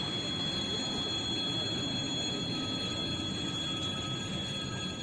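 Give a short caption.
ЭП2Д electric train running past the platform.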